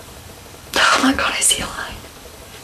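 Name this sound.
whisper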